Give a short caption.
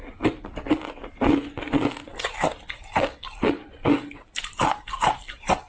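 Crunchy ice coated in matcha tea powder being bitten and chewed close to the mouth.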